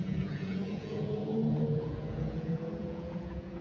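Irisbus Citelis city bus engine running as the bus passes close by, a steady engine note that fades slightly near the end.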